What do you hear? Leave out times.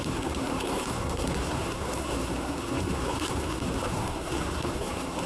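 Vehicle tyres running on a gravel road, heard from inside the cab: a steady rumble with many small clicks of gravel.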